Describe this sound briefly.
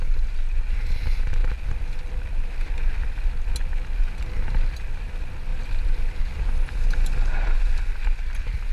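Wind rumbling on the microphone of a handlebar-mounted action camera during a fast mountain-bike descent, with the tyres rolling on a dirt trail and the bike rattling and knocking over bumps throughout.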